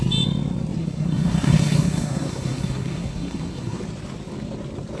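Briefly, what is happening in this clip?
A motor vehicle running along the road: an engine hum with road and wind noise.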